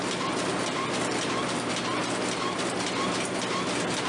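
Fully mechanical butter portion filling, forming and wrapping machine running: a steady mechanical clatter of rapid clicks with a repeating stroke about twice a second as its folding arms wrap each butter block in foil.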